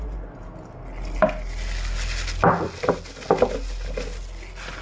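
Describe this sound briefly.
Plastic-gloved hands working a raw whole chicken in its marinade in a bowl.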